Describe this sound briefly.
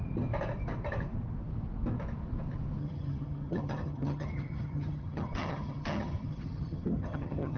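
Mountain coaster sled being pulled up the lift section of its rail track: a steady low rumble with irregular clacks and knocks as it runs along the rails.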